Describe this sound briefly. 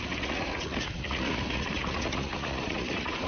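Mountain bike being ridden fast down dirt singletrack: knobby tyres rolling and crunching over the trail, with the bike rattling and knocking over bumps and rushing wind noise on the camera.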